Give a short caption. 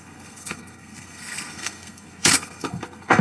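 Kitchen handling noises: scattered knocks, taps and rustles.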